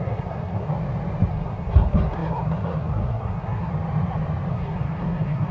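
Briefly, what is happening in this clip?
Airbus A321neo's CFM LEAP-1A turbofans running at low taxi power, with a faint high whine over a heavy rumble of wind on the microphone.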